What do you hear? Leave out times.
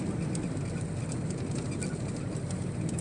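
Steady road and engine rumble heard from inside a moving vehicle's cabin.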